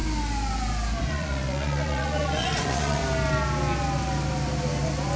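A siren wailing, its pitch sliding slowly downward with a brief small rise near the end, over a steady low engine rumble.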